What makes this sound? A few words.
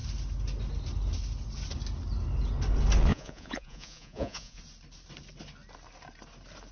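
rumble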